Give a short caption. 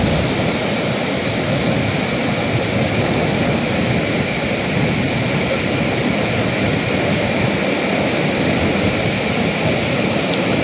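Steady rushing noise of wind on the microphone and low surf along the shore.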